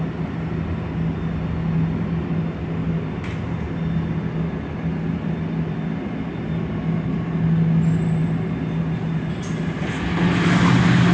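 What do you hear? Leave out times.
Inside a SEPTA Kawasaki light-rail trolley car running through the subway tunnel: a steady motor hum over wheel and track rumble, with a couple of brief high-pitched bursts.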